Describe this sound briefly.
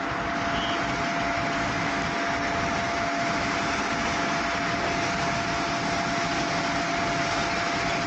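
Truck-mounted concrete pump running steadily, a constant whine over an even mechanical noise.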